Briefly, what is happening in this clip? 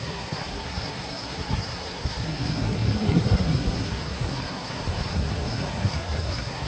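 Wind buffeting the microphone in gusts that swell and fade, with a faint high chirping of insects repeating evenly underneath.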